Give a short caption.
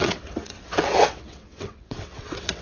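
A parcel's packaging being handled and opened by hand, heard as irregular bursts of rustling and crinkling.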